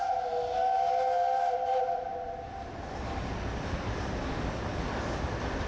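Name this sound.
steam locomotive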